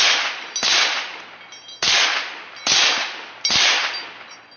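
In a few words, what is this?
gun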